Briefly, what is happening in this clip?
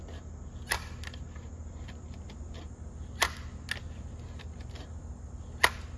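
Legacy 1000 break-barrel air rifle being handled and fired: about a dozen sharp clicks and snaps scattered through.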